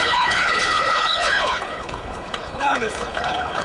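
Several high-pitched women's voices shouting at once on a hockey pitch, with long held calls overlapping in the first two seconds, then shorter scattered calls.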